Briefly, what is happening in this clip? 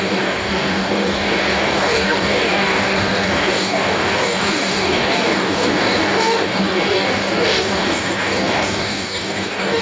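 Loaded grain covered hopper cars rolling past on jointed rail.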